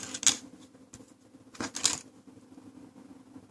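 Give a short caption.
Handling noise.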